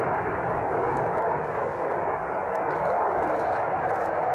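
Belgian Air Force F-16 Fighting Falcon's single Pratt & Whitney F100 turbofan in flight as the fighter manoeuvres: a loud, steady jet rush with no breaks.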